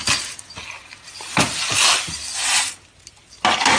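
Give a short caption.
Loose granular cat litter rattling into a plastic litter box, in irregular gritty bursts.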